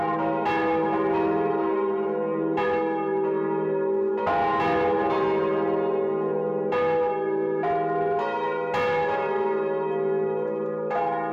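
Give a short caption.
Swinging church bells of a four-bell peal cast by the Causard foundry of Colmar, tuned F, A-flat, B-flat and C, ringing together close up inside the belfry.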